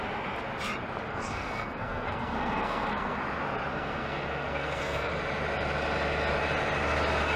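Road traffic passing close by: the tyre and engine noise of a heavy vehicle, with a deep rumble that grows louder toward the end.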